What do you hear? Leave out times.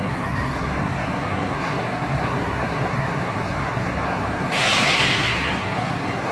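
Large truck-mounted mobile crane's diesel engine running steadily.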